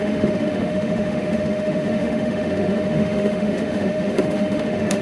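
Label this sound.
electrical hum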